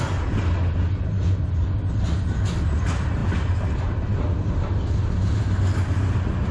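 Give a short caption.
Freight cars of a manifest train rolling past at close range: a steady heavy rumble of steel wheels on rail, with repeated clicks as the wheels cross rail joints.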